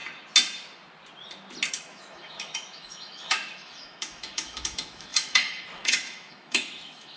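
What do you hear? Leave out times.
Hand wrench ratcheting and clicking in short, irregular runs, with light metal taps, as the propeller hub bolts are tightened and checked for torque.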